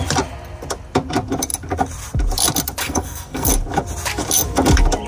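Irregular small clicks and rubbing of hand tools on metal fittings under the car, as bolts are worked loose or tightened.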